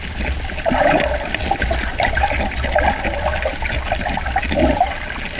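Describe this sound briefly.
Water gurgling and sloshing around a snorkeler's camera in irregular swells.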